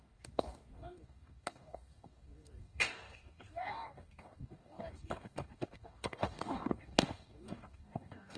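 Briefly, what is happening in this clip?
Cricket net practice: sharp, irregular knocks of the ball being bowled and struck by the bat, over scattered background voices and a low steady rumble.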